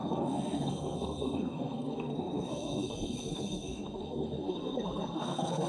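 Underwater sound of scuba divers' exhaled bubbles, a steady crackling gurgle that swells a little near the end as a burst of bubbles passes.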